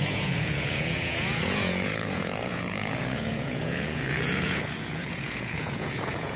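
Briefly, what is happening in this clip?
Motocross motorcycle engines revving on a dirt track, the pitch rising and falling over and over as the throttle opens and closes through jumps and turns.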